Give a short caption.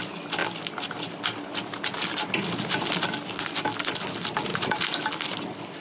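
Hands pressing and poking a thick white fluffy slime, giving a quick run of crisp crackling pops.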